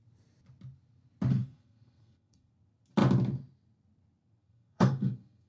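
A man's voice in three short bursts, about two seconds apart, with quiet between.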